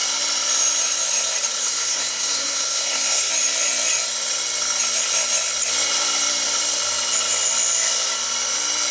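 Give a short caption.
Six-inch bench grinder running steadily with a buffing wheel, a chrome-plated faucet part held lightly against it to polish it: a steady whine with a high hiss.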